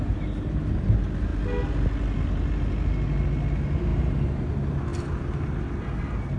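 Busy city street traffic: car engines running steadily, with a short car horn toot about a second in.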